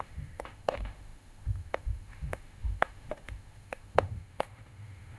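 Slime being poked and pressed by fingers, giving irregular sharp clicks and pops over soft low squelches.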